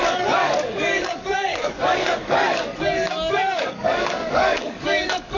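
Group of mikoshi bearers shouting a rhythmic call-and-response chant in unison while carrying a portable shrine, one loud shout about every second over a dense crowd.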